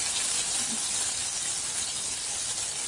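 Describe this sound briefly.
Sliced onions and seeds sizzling in hot oil in a nonstick pan, stirred with a wooden spatula.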